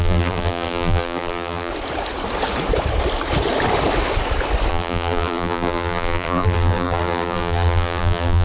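Wind buffeting the microphone over small lake waves washing onto a rocky shore, with a few light knocks from handling.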